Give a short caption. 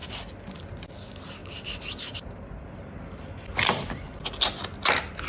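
A knife slicing soft seafood on a plastic cutting board with faint scraping.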